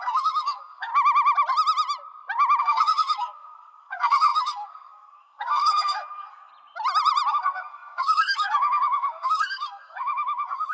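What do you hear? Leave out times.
Loon tremolo calls: fast, wavering, laugh-like phrases repeated one after another with short pauses between them.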